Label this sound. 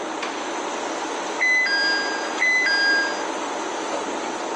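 train doors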